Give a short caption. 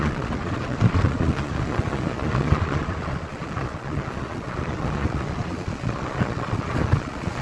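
Strong gusting wind buffeting the microphone, over rough surf churning and breaking against a stone sea wall.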